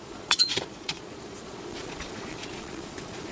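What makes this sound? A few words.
plastic building blocks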